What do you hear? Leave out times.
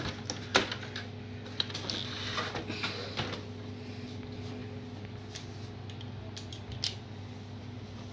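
Irregular clicks, snaps and knocks of plastic housing panels and a screwdriver as a laser printer is taken apart, over a steady low hum.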